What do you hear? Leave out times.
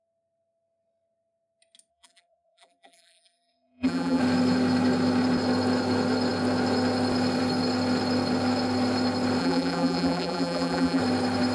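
A few faint clicks.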